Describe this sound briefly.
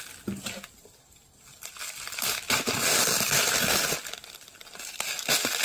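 Clear plastic wrap crinkling and crackling as a plastic-wrapped bundle of books is handled and pulled open, with a few knocks of books set down on a wooden table.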